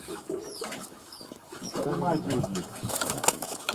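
Indistinct voices talking low, loudest in the second half, with a few short, faint high chirps in the first two seconds.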